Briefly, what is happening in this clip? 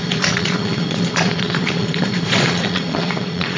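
French bulldog puppy eating kibble mixed with chicken breast and tuna from a plastic bowl: irregular crunching and clicking of chewing, over a steady low hum.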